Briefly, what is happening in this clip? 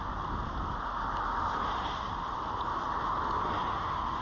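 Steady rushing noise of a bicycle being ridden along a wet street in the rain, the airflow and tyre noise picked up by a handlebar-level microphone, with a low rumble underneath.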